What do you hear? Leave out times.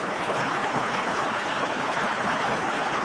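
A stream rushing steadily over rocks.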